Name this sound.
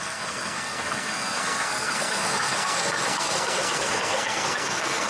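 steam locomotive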